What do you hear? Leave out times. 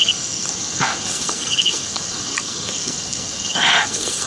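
Night insects: a steady high-pitched cricket chorus.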